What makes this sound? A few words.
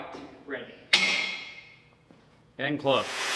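sledgehammer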